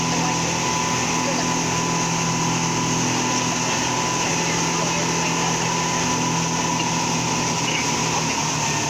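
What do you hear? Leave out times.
Speedboat engine running steadily at speed, with water and wind noise, heard from inside the boat.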